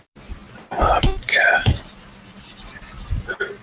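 Mostly quiet, with a man's soft muttering in two short bursts about a second in.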